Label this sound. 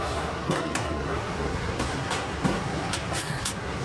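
street ambience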